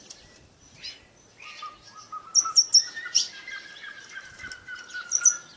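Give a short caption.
Caged black-throated saltator (batuqueiro) singing.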